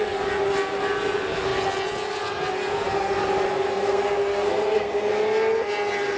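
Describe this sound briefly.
Several 600cc inline-four supersport racing motorcycles running at high revs.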